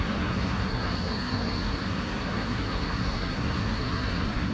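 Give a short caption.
A train passing at close range.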